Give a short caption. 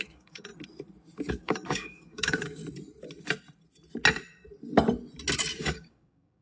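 Kitchen utensils and dishes clinking and clattering.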